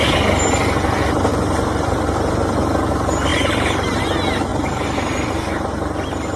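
Vehicle engine idling steadily, fading toward the end, with a few faint high chirping calls at the start, around the middle and near the end.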